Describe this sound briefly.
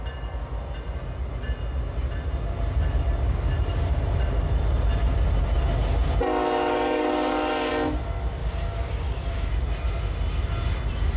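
Freight locomotive air horn sounding three steady blasts.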